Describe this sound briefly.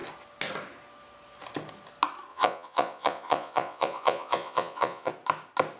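Scattered knocks and taps of a wood-and-fiberglass mold box being handled and worked apart on a workbench.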